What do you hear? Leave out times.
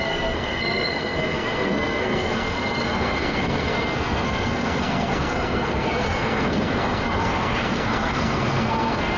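JR East E231 series electric train running past slowly on the rails, a steady rumble and clatter of wheels over the track.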